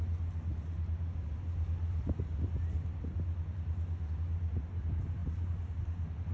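Tour boat's engine running with a steady low rumble as the boat cruises along the river.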